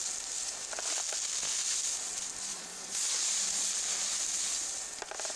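Dry thatching straw rustling and crackling in several bursts as it is handled and pushed into a roof, with two short runs of quick crackles, about one and five seconds in.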